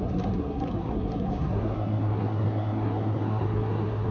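Steady road and tyre noise heard from inside a moving vehicle's cab while driving. A low, steady engine hum joins in about two seconds in.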